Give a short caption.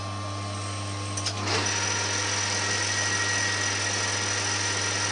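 Light clicks and taps of handling.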